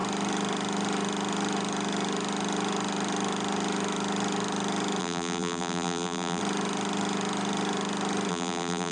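Film projector running: a steady mechanical hum with a fast, even flutter underneath.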